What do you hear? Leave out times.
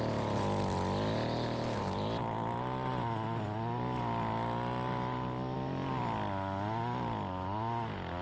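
Gas-powered string trimmer being pull-started.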